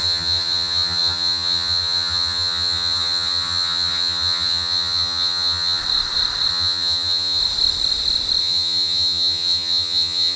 台北市士林區溪山里 - Early in the morning
Frogs calling, Cicadas, Sony PCM D50 + Soundman OKM II
信義區, 台北市 (Taipei City), 中華民國, 23 June 2012, 05:35